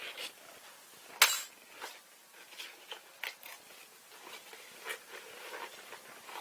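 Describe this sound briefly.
Cardboard box being opened and handled.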